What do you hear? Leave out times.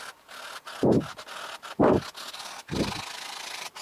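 Sponge rubbing and scrubbing over a cardboard model in short, uneven strokes, with a few dull knocks as the model is handled.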